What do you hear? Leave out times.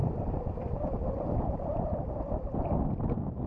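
Wind buffeting the microphone aboard a sailing yacht under way, a loud, uneven rumble.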